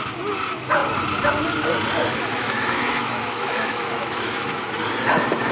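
Dogs barking and yelping excitedly among a murmur of voices while greyhounds run, with a faint steady hum underneath.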